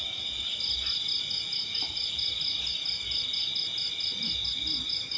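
Crickets calling: one steady high trill, with a second insect chirping over it in quick even pulses of about five a second.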